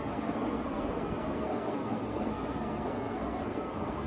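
A steady, even rumbling noise, strongest in the low and middle range, with faint crunchy clicks of chewing on top.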